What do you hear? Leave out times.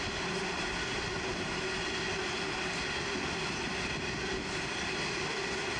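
Coal train hopper wagons rolling past: a steady rumble of wheels on rail, with a continuous droning, whining tone over it.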